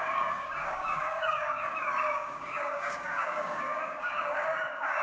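A pack of deer hounds baying as they run a deer's trail, many voices overlapping in a continuous chorus.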